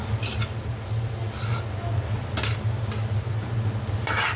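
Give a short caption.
Spaghetti and vegetables sizzling as they are stir-fried and tossed in a large stainless steel pot with a metal utensil. Irregular clinks and scrapes of metal against the pot run over a steady low hum.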